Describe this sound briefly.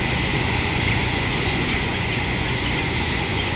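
Steady natural outdoor ambience: a continuous high-pitched hum with scattered faint chirps over low background noise.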